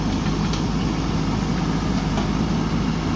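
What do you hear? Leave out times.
JCB backhoe loader's diesel engine running steadily while the backhoe arm digs into the bank.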